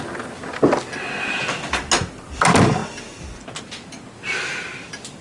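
A few scattered knocks and thuds of handling in a small room, the loudest a double knock just under two and a half seconds in, with a soft rustle between them.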